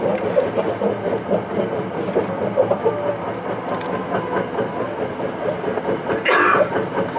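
Hankyu 9300-series electric train running on the line, heard from the front of the train: a steady running rumble with scattered small clicks from the wheels on the track. About six and a half seconds in, a short, loud rushing burst cuts in for under half a second.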